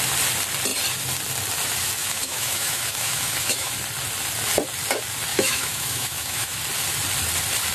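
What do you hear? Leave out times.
Fiddlehead ferns and dried shrimp sizzling in a wok as a spatula stirs and tosses them in a stir-fry, with a steady hiss and irregular clacks and scrapes of the spatula against the pan.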